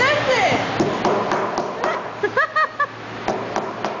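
Several sharp taps and knocks of a utensil striking a rock-hard brownie on a paper plate as someone tries to cut it. The brownie is so overcooked it knocks like something solid.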